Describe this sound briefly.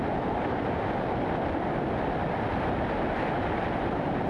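Steady driving noise from a vehicle cruising on a paved highway, picked up by an action camera mounted low on the outside: an even rush of wind and tyre rumble with no distinct engine note, unchanging throughout.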